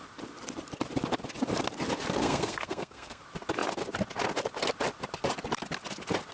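Unboxing handling noise: a cardboard box opened and its glossy black plastic packaging tray lifted out, with irregular clicks, crackles and knocks.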